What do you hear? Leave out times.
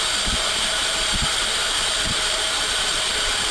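Multirotor octocopter's eight electric motors and propellers buzzing in flight overhead, the pitch wavering up and down as the throttle changes. Frequent low buffeting thumps on the microphone run beneath it.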